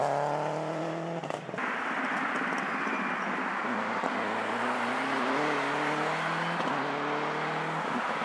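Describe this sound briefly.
Subaru Impreza WRC rally cars' turbocharged flat-four engines at full throttle.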